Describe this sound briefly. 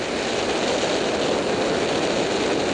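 Wind rushing over the microphone of a Yamaha FZ6-R motorcycle at road speed.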